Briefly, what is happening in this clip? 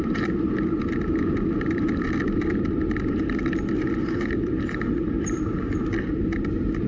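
Steady wind and road noise from a road bike being ridden, picked up by a camera mounted on the bike, with many small clicks and rattles as it runs over the pavement.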